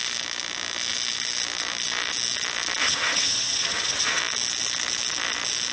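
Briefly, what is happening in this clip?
AC TIG welding arc on aluminum, a steady loud buzz with hiss as the weld puddle is run.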